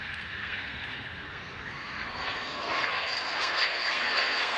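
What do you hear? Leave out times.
Hawker Hunter jets' turbojet engines making low passes: a rushing roar with a high whine that falls in pitch as each jet goes by. There are two passes.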